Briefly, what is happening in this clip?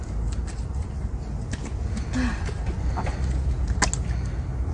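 Outdoor ambience: a steady low rumble of wind on the microphone.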